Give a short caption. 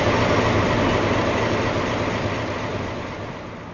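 A JNR Class DE10 diesel-hydraulic locomotive with its trolley coaches rolling slowly past at close range: a steady diesel engine note under the noise of wheels on rail.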